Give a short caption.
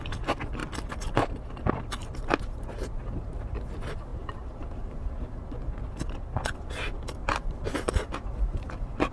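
Close-miked eating of soft, saucy meat: wet chewing and lip smacking in a dense run of clicks, with a spoon scraping in a glass bowl.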